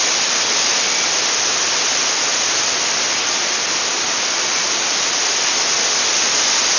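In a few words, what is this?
wind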